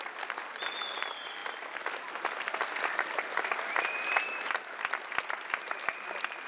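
Crowd applauding: the dense patter of many hands clapping, with a few long high tones sounding over it now and then.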